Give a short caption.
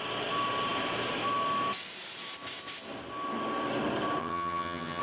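Tormach Slant Pro CNC lathe turning an aluminium part: a steady whine from the running machine over constant hiss.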